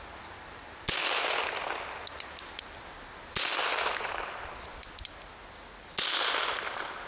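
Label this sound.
revolver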